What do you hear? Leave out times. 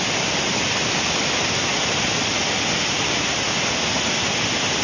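Power looms running in a weaving mill, making a loud, steady, even noise with no let-up.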